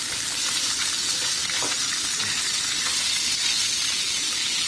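Fish fillets sizzling in oil in a nonstick frying pan: a steady frying hiss.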